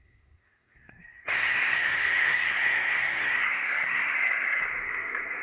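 Close lightning strike's thunderclap through a security camera's microphone: a sudden, very loud, distorted crack about one and a half seconds in that holds for several seconds and then slowly fades.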